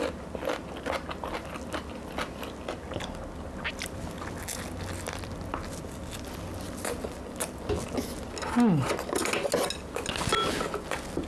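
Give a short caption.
Close-up eating sounds: irregular crunching and chewing of a crusty baguette sandwich with pork pâté and crisp cucumber slices, with louder bursts of bites now and then.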